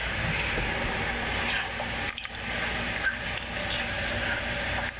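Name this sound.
background noise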